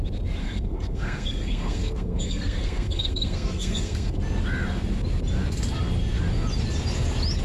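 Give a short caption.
Jungle babblers calling: many short, high calls and chirps scattered throughout, over a steady low rumble.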